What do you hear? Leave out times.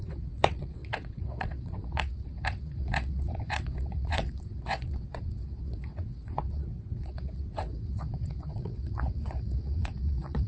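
Pit bull terrier puppy gnawing on a chew treat.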